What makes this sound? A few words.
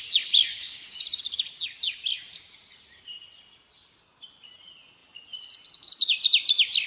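songbird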